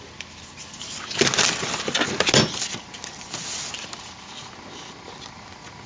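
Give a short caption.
Paper sheets and cards rustling and scraping as they are handled and pressed onto a page, with short tearing sounds of adhesive tape being laid down.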